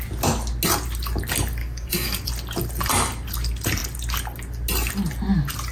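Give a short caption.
A fork stirring chicken pieces in a wet seasoning marinade in a bowl: soft wet squelching with irregular sharp clinks of the fork against the bowl.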